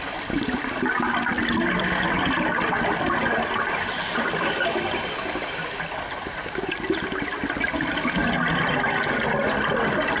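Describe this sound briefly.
Scuba regulator breathing underwater.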